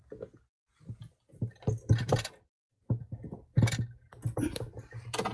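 Irregular plastic clicks and knocks as a PVC union fitting is handled and pushed onto a sump pump's outlet pipe inside a plastic tank, with a denser rustling stretch near the end.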